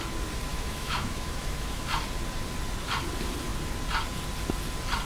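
A clock ticking steadily, one tick each second, over a faint steady high-pitched hum.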